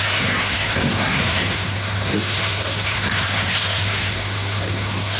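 Diced raw chicken and onions sizzling in hot oil in a wok, the chicken just added, while a wooden spatula stirs them with a few light scrapes and taps against the pan.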